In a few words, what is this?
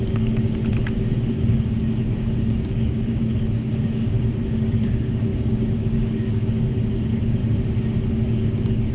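computer clicks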